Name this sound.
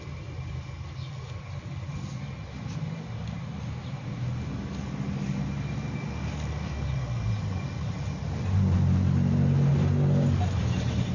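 vehicle engine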